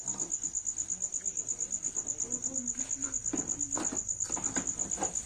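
A cricket chirping steadily in fast, even pulses, about nine a second. In the second half, crackles and knocks of a thin plastic water jar being handled as its plastic lid is fitted.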